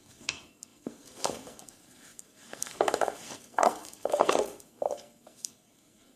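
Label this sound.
plastic wrap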